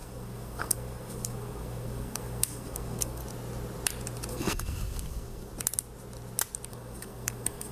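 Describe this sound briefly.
Lock pick and tension wrench working the pin tumblers of an oiled brass padlock: scattered light metallic clicks and scrapes over a steady low hum and handling rumble.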